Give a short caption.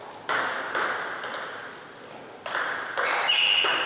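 Celluloid-type table tennis ball clicking off paddles and the table in a short rally: a quick string of sharp clicks with short ringing tails. A few short high-pitched squeaks come in among them.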